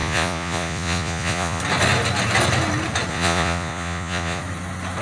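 Komatsu PC200 hydraulic excavator's diesel engine running steadily under load, with irregular knocks and scrapes as the bucket digs into the soil.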